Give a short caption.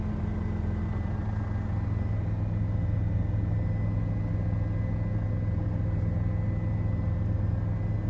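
Steady engine drone of an aircraft carrying the camera, heard on board: a loud low hum with a couple of thin steady whines above it, unchanging throughout.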